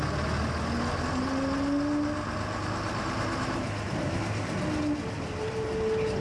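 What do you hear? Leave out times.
AEC-engined RT double-decker bus running through town traffic, its engine rumbling steadily.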